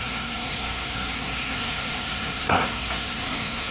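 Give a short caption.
Jasmine rice, chopped onion and celery sizzling steadily in butter and oil in a stainless steel saucepan as the rice is toasted.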